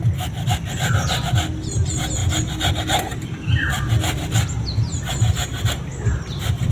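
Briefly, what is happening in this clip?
Whole wax apples (jamrul) being grated by hand on a flat metal grater over a steel bowl: repeated wet rasping strokes of the fruit across the metal teeth.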